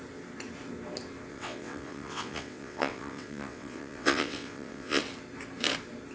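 A person biting and chewing pieces of edible clay, with several sharp crunches in the second half, the loudest about four seconds in.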